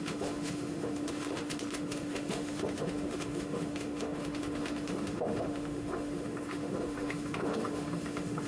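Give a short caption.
A stainless steel pot of shrimp-and-crab soup bubbling faintly on the stove.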